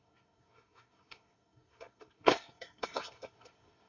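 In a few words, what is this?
packaging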